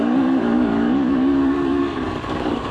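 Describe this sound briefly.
Off-road dirt bike engine revving up and down with the throttle.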